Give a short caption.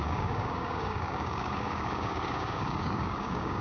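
Drag race car engines running steadily.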